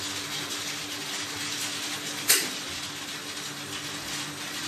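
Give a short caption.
Whirlpool bathtub with its jets running: a steady rush of churning water over a low, even hum from the jet pump.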